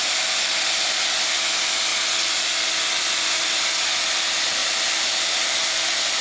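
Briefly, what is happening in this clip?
A huge swarm of honeybees from a disturbed colony buzzing in the air all around: a steady, dense hum with a hissing edge.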